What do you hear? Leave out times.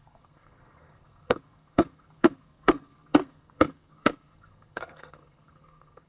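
Hammer tapping on a new paint can's plastic-rimmed lid: a quick run of about nine even blows, a long pause with a few small knocks.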